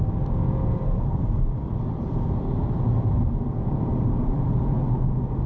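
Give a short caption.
Inside the cabin of a moving 2018 Volkswagen Golf 1.0 TSI automatic: steady road and tyre rumble mixed with the drone of its three-cylinder turbo engine, with no sudden events.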